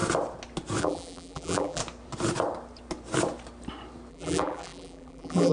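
A dull chef's knife slicing an onion on a cutting board: slow, uneven strokes, about one a second, each ending in a knock on the board.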